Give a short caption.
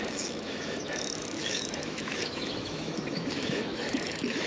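A small spinning reel's mechanism clicking and whirring steadily while a hooked rainbow trout is played on light tackle.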